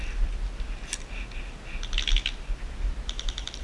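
Airsoft gun firing in two short bursts of rapid clicks, the second about a second after the first, with wind rumbling on the microphone.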